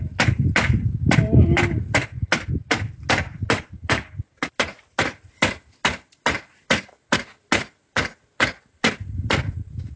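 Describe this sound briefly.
A New Holland 4010 tractor's diesel engine starting: a low rumble builds.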